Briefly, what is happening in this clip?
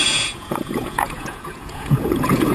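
Scuba regulator breathing, heard underwater: a hissing inhale through the demand valve.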